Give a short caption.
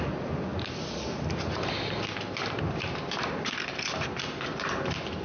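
Casino chips clicking as they are set down on the table, and playing cards snapping and sliding on the felt as a blackjack hand is cleared and a new one dealt.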